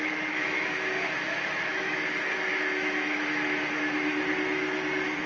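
Plastic recycling mother-baby extruder line running: a steady mechanical whir from its motors and drives, with a constant hum underneath.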